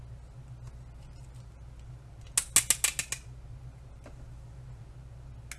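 Westcott Project Mate hot glue pen's plunger mechanism ratcheting: a quick run of about six sharp clicks about halfway through, and a single click near the end, over a steady low hum.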